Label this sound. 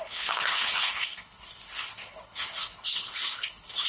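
rustling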